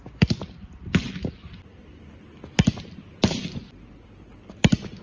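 A football struck hard in repeated kicks: sharp thuds coming in pairs about three-quarters of a second apart, three times.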